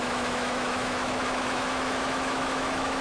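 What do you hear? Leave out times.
Motorcycle engine running at a steady cruise under the rush of wind and road noise; the engine note climbs a little.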